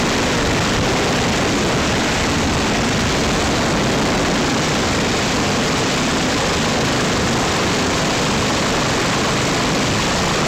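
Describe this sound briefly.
BK 117 twin-turbine helicopter hovering, heard from its open cabin door: a loud, steady din of rotor and engines with no let-up.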